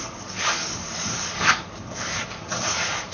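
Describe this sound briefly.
A fork mixing sticky pizza dough in a stainless steel bowl.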